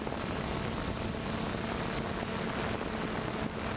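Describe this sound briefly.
Camera drone's propellers buzzing steadily over a hiss of wind and rushing air.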